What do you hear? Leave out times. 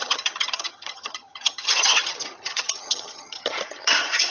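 Metal clinks and rattles of a two-piece rescue stretcher's metal frame, its locking pins and screw fitting being handled at the join, in irregular clusters.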